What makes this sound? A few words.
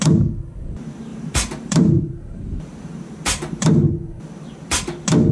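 air rifle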